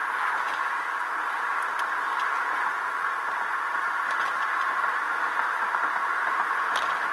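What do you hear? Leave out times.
Steady road and tyre noise heard from inside a moving car, a smooth hiss with a few faint clicks.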